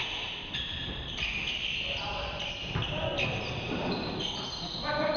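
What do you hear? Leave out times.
Basketball game play on a hardwood gym floor: sneakers squeaking in short repeated chirps, the ball bouncing, and players calling out in a large echoing hall.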